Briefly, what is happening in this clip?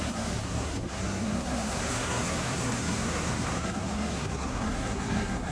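ATV (quad bike) engine running under changing throttle, its pitch rising and falling again and again at a steady loudness.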